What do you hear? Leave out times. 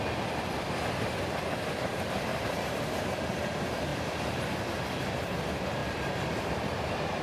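CSX freight train's cars rolling past, a steady rumble of steel wheels on the rails that holds without a break.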